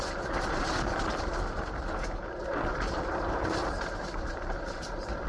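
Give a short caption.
Mitsubishi Lancer Evolution VII Group A rally car's turbocharged four-cylinder engine working hard at speed on a gravel stage, heard from inside the cabin, its pitch rising and falling through gear changes.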